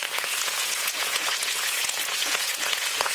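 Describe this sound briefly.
Food frying in a pan, sizzling steadily, with frequent clicks and scrapes from stirring.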